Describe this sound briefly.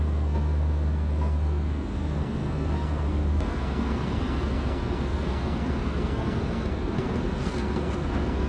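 Standing train's machinery running.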